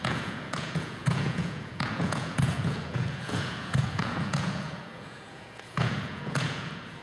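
People doing squat tuck jumps, their feet landing on a wooden sports-hall floor about twice a second. Each landing rings briefly in the hall, and the landings pause for about a second just after the middle.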